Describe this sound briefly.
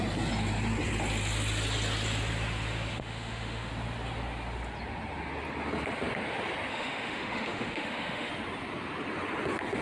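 Street traffic going by, with a steady wash of road noise.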